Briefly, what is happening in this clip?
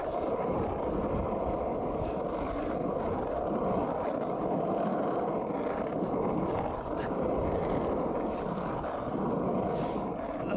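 Skateboard wheels rolling on the asphalt of a pump track: a loud, steady rumble with a faint steady whine through it, as the board is pumped around the rollers and banked turns.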